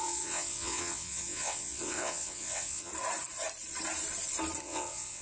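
Oil sizzling in a steel pot while a spoon stirs and scrapes through a frying tempering of cashews, spices, green chillies and onion, with scraping strokes about twice a second under a steady sizzle.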